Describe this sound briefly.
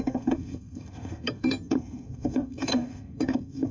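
Hand tools and metal parts clinking and tapping irregularly during work on a trailer's disc brake, over a steady low hum.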